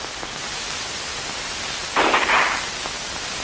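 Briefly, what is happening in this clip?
M2 carbine in .30 calibre fired on semi-automatic: three single shots.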